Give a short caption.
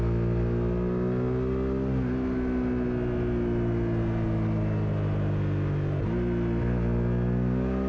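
A 1999 Suzuki SV650S's V-twin engine pulling hard through the gears.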